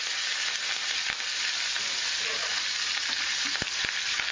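Fresh curry leaves sizzling in hot oil in a small tadka pan during tempering: a steady hiss broken by a few sharp crackles.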